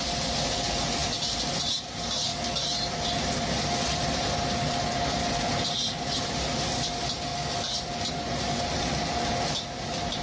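Kitchen cooker hood fan running, noisy, with a steady hum, over aromatics sizzling as they fry in the pan. The sizzling hiss dips briefly a few times.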